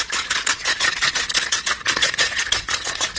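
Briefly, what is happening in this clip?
Ice rattling hard inside a stainless-steel cobbler cocktail shaker, shaken fast and steadily.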